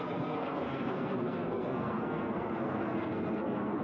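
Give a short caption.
Aermacchi MB-339 jet's Rolls-Royce Viper turbojet heard in flight as the aircraft climbs steeply: a loud, steady jet rush with a slowly wavering tone.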